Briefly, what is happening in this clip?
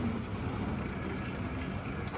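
Steady engine rumble with a low hum running evenly throughout.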